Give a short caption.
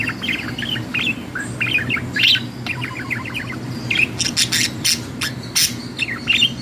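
Female budgerigar singing: a continuous run of chirps, warbles and rapid clicking chatter.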